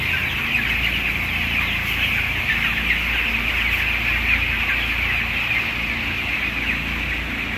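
A large flock of 16-day-old broiler chickens peeping and cheeping all at once, a dense, even chatter with no single call standing out. Under it runs a low steady hum from the poultry house's fans.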